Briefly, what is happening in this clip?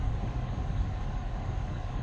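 Steady low rumble of a car's engine and tyres heard from inside the cab while driving slowly.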